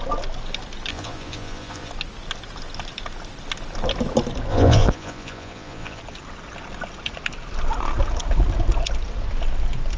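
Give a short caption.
Underwater sound heard through a camera housing: water rushing and sloshing past as the diver swims.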